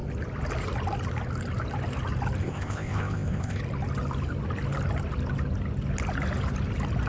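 Water lapping and trickling along a canoe's hull as it trolls slowly, over a steady low hum from the canoe's motor.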